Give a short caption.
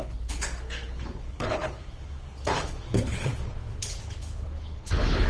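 Raw chicken wings being handled and laid onto a metal tray.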